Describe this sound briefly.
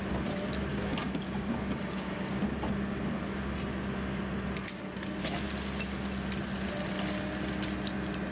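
Backhoe engine running steadily under load while its bucket rips through roots and dirt, with repeated cracking and snapping of roots and knocks of the bucket.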